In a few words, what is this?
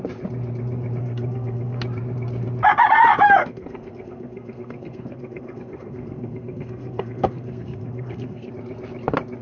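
chicken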